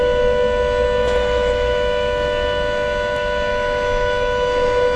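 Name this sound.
siren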